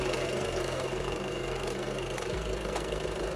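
Elna Explore 240 sewing machine running steadily, with a few sharp clicks as the stitch-selector dial is turned.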